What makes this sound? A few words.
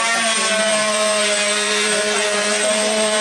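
power saw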